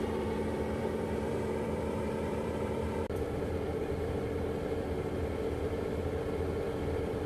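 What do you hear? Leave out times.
Kubota ZR6130 rice combine harvester's diesel engine and drives running steadily, with several held tones over a low hum.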